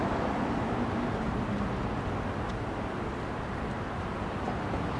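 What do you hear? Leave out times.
Steady low outdoor background rumble, with a few faint clicks.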